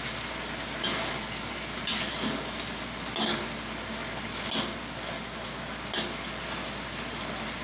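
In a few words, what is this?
stirring in wok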